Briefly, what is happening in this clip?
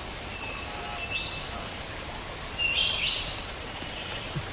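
Steady high-pitched drone of forest insects, cicadas or crickets.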